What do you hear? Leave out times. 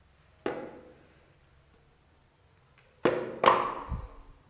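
A hollow white plastic electrical box being handled and knocked against a ceramic tile floor: four sharp knocks.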